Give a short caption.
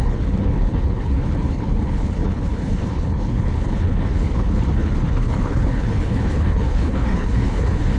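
A car driving steadily along a road: a continuous low rumble of engine and tyre noise that holds even throughout.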